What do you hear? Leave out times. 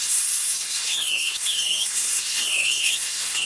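Chainsaw audio sped up many times over by the time-lapse, so each rev up and down of the saw comes out as a quick, high-pitched warbling chirp, one after another.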